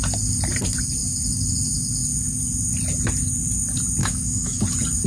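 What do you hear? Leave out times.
Water lapping and sloshing around a small wooden canoe as a handline is worked over the side, with scattered light knocks. Insects buzz steadily in the background.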